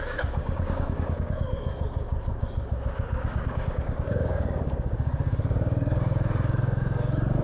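Motorcycle engine pulling away: a steady low pulsing beat that quickens and gets fuller about four seconds in as the revs rise.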